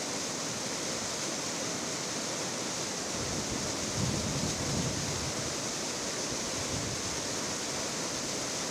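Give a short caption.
Muddy floodwater rushing and churning around the base of a palm trunk in a flooded plantation: a steady rush of fast-flowing water.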